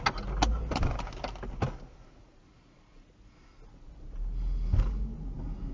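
Sharp knocks and clatter dying away over the first two seconds, the aftermath of a car crash impact. A low rumble from the car follows about four seconds in, with one more knock about a second later.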